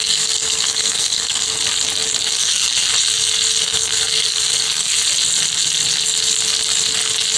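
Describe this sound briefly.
Italian sausages with peppers sizzling in a USGI mess kit pan over a wood-burning camp stove: a dense, steady sizzle with a faint steady tone underneath.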